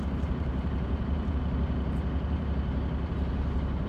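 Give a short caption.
Mitsubishi Fuso Aerostar bus's six-cylinder turbo diesel heard from on board, idling steadily.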